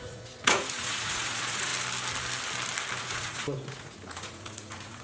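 A set dosa is flipped onto a hot oiled tawa about half a second in. It lands sharply and the fresh side sizzles loudly for about three seconds, then settles to a softer sizzle.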